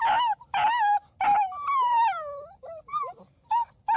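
Black-and-tan beagle-cross hound puppies giving a string of short, high yelping calls, with one longer call about one and a half seconds in that slides down in pitch.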